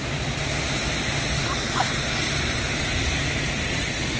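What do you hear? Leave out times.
Wind rumbling on the microphone.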